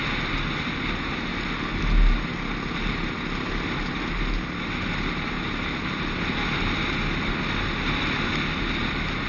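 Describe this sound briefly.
Dirt bike engine running steadily under way, heard through heavy wind rush on a helmet camera.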